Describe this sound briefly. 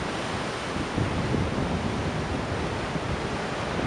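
Steady wind buffeting the microphone over the rush of sea water around the boat.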